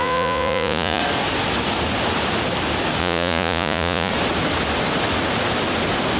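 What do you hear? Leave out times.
Steady, loud roar of a waterfall.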